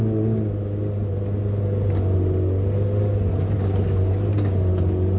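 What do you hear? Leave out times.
A Suzuki Jimny Katana's engine pulling along a muddy dirt trail.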